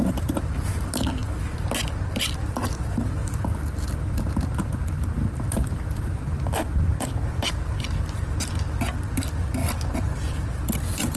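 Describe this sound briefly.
Small hard parts of a toy model car handled and worked by hand: irregular clicks, clinks and short scrapes, over a steady low hum.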